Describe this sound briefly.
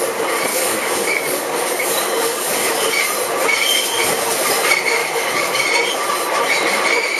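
Wheels of a steam-hauled passenger train running on the rails, heard close to the coaches.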